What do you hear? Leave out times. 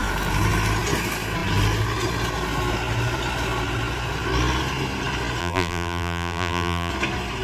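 Kubota M6040 tractor's four-cylinder diesel engine running steadily as the tractor works a dry field with a front dozer blade and a rear disc implement.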